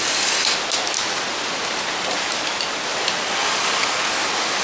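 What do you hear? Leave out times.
Utility knife blade drawn along a steel straightedge on a panel: a steady faint scratching hiss with a few light clicks of blade and ruler.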